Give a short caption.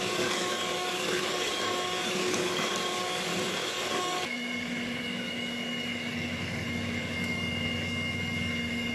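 Electric hand mixer beating batter in a stainless steel bowl.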